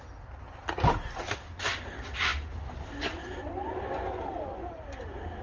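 A 2022 Tesla Model X falcon wing door powering open. A sharp click comes about half a second in, followed by a few lighter ticks. Then the door's motor whines, rising and then falling in pitch as the door lifts.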